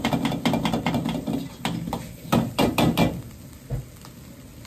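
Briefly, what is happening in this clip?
Ground pork sizzling in a wok while a metal ladle stirs and scrapes it against the pan in quick bouts of clatter.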